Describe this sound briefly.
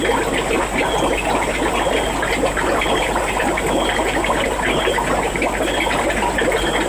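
Steady trickling, bubbling water.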